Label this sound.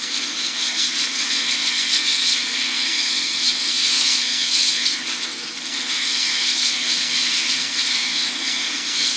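hot air gun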